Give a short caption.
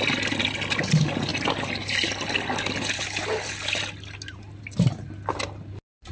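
Tap water running into a plastic basin as hands rinse live loaches, with a few sharp knocks.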